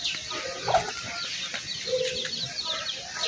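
A few short hen clucks, over a constant background of many small birds chirping rapidly in high, quick notes.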